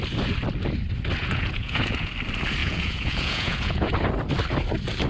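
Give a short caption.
Wind buffeting the camera microphone of a mountain bike descending a leaf-covered dirt trail. Under it, the tyres roll over dry leaves and the bike rattles over bumps in many short knocks.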